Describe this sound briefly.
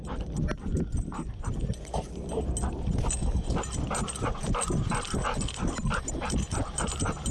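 Golden retriever panting fast and close, heard from a camera strapped to his chest, with knocks and jostling from the harness as he moves.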